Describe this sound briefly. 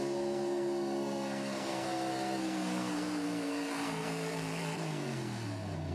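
Square-body Chevrolet 4x4 pickup's engine running hard at full throttle while it drags a weight-transfer pulling sled.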